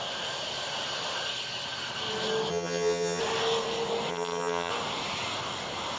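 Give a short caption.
F-22 Raptor's twin Pratt & Whitney F119 turbofan engines running at taxi power, a continuous loud jet rumble and whine.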